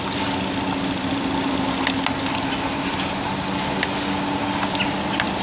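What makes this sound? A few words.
deer footsteps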